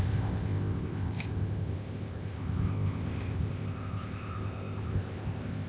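A low engine hum, loudest at the start and easing off over the first couple of seconds, then running on more quietly, with a few faint clicks.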